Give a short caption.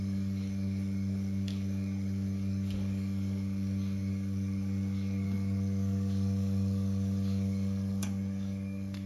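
Bucket milking machine running: a steady vacuum-pump hum with the pulsator clicking lightly at a regular pace.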